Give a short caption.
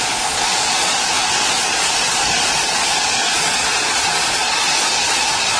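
Hand-held hair dryer blowing steadily on one setting, a loud even whoosh of air with a faint steady motor whine.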